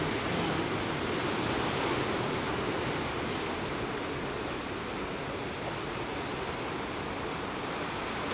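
Surf washing onto a sandy beach: a steady rush of breaking waves that swells slightly about two seconds in and eases off a little after.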